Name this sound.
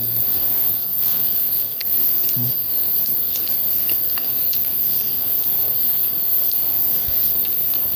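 cricket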